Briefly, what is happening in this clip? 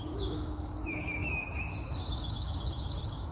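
Wild birds calling and singing all through, a dense mix of chirps and fast trills.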